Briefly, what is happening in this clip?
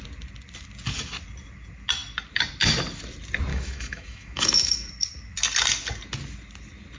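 Small metal parts and a screwdriver clicking, tapping and scraping as a crossbow's metal magazine is put together by hand: irregular light knocks and clinks, some with a brief metallic ring.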